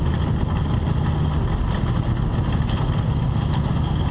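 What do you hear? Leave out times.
Race car engine running loud and steady, heard from inside the cockpit.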